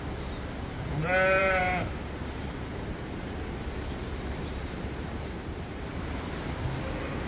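A sheep bleats once, a single wavering bleat under a second long about a second in, over a steady background hiss.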